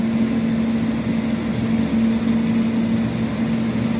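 A steady low mechanical hum, like a small motor or fan running, over a faint even hiss.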